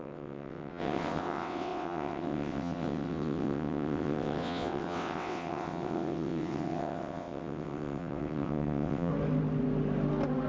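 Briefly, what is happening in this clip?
Prototype and GT3 race car engines passing one after another through a corner. Their notes fall and step down in pitch through gear changes.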